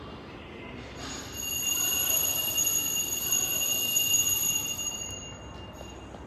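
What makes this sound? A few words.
bell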